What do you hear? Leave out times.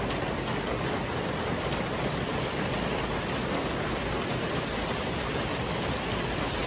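Heavy rain pouring down steadily onto wet paving and standing water, a dense even hiss.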